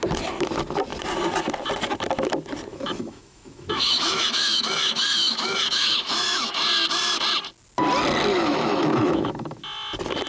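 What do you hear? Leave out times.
Electric motor and propeller of a HobbyZone Super Cub RC plane, heard close up through the plane's own onboard camera. It is throttled in short, uneven bursts.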